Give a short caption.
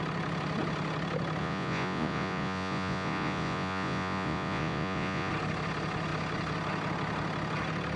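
Cummins 6.7-litre straight-six turbo diesel idling steadily.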